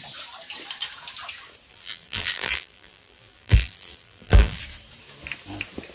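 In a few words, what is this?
digging tool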